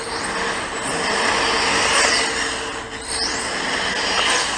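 Electric 1/8-scale on-road RC car's motor whining: the high whine rises in pitch as the car accelerates, holds, then falls as it slows, twice over, with a shorter rise near the start.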